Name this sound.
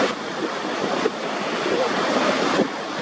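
waterfall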